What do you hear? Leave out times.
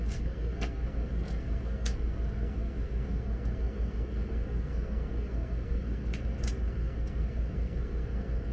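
A steady low machine hum with a fast, even pulse runs throughout. Over it come a handful of sharp clicks from a hand wire stripper.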